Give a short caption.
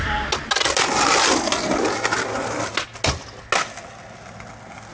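Skateboard wheels rolling on asphalt, broken by a dozen or so sharp clacks of the board popping and landing.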